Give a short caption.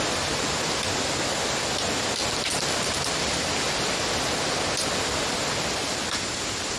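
Steady rush of running stream water, with a few sharp knocks and snaps of wood, one early and a cluster later on.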